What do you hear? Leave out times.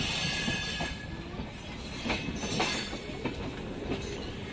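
Kamayani Express passenger train running, heard from on board: a steady rumble of wheels on rails.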